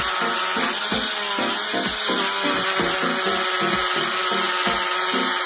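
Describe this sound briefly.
Handheld rotary tool spinning a small cutting disc at high speed, grinding into the slot of a thin 1 mm sheet-metal seppa, with a steady high whine.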